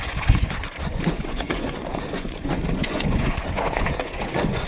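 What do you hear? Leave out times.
Mountain bike riding over a loose, rocky trail: tyres crunching on stones and the bike rattling in many small knocks.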